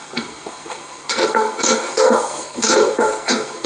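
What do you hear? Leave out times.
Threaded bearing press being turned by its T-handle, pushing a cartridge bearing into a Hope Pro 4 rear hub.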